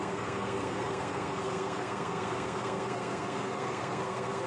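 Steady mechanical hum holding several fixed tones over an even background noise, with no change in level.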